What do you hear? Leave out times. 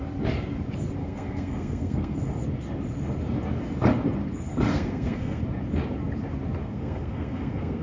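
Steam-hauled train moving off, heard from an open carriage window: a steady rumble of the coaches with scattered clicks from the wheels.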